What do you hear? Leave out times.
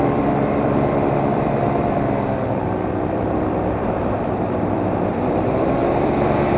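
Camera drone's motors and propellers whining steadily in several tones.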